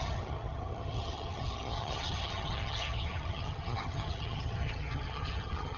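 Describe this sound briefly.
Turbine engine of a radio-controlled Yak-130 model jet making passes overhead.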